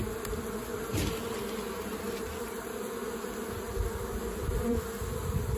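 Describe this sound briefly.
Honeybees buzzing in a steady hum as foragers come and go at the hive entrance. A few brief knocks stand out.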